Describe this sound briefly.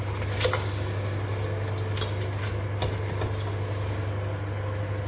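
Steady low machine hum, with a few light clicks of a serving utensil touching the plated food and dish.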